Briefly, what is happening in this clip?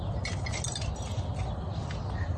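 A rooster crowing faintly.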